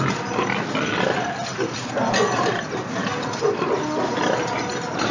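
Farmyard animal sounds, pigs grunting among them, a steady busy mix of short calls.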